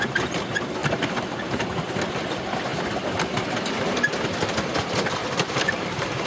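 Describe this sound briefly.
Miniature railway passenger carriages running along the track with a steady rumble and scattered clicks of the wheels over the rail joints.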